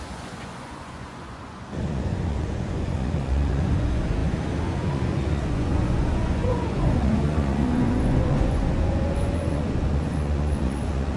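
Riding inside a city bus: a steady low engine and road rumble with a faint whine that rises and falls in pitch. It starts about two seconds in, after quieter street noise, and cuts off abruptly near the end.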